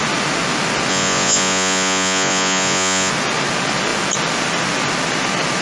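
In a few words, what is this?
computer mouse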